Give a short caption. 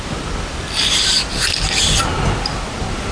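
Brush on a cleaning rod scrubbing back and forth through a pistol barrel: rasping strokes in several bursts with short pauses between them.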